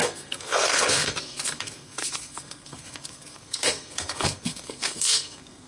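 A paper trimmer's blade sliding through cardstock in one quick stroke about half a second in, then clicks and rustles of cardstock and photos being handled and laid down, with a loud short swipe of paper near the end.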